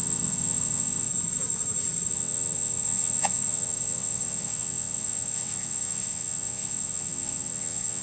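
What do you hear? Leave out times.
Insects chirring in a steady high-pitched drone.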